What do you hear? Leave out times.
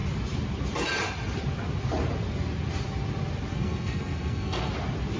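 Steady low rumble of a commercial kitchen.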